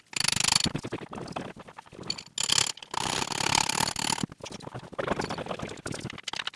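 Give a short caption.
Repeated hammer taps on the bearings of a Volvo M410 gearbox.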